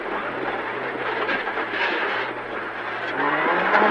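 Renault Clio N3 rally car's four-cylinder engine heard from inside the cabin, its revs wavering and dipping, then climbing near the end, over a steady hiss of tyres on a snowy road.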